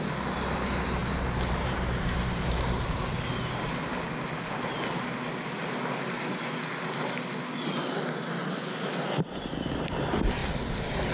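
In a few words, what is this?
wind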